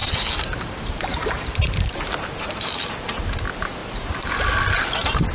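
Fishing reel being wound in short spurts while a hooked carp is brought in. There are three brief hissing bursts, the first the loudest.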